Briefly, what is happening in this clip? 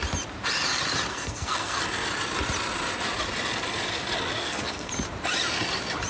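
Radio-controlled Redcat Gen8 rock crawler's small electric motor and gears whirring faintly as it crawls over dirt and rock.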